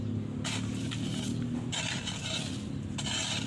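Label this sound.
soil scraping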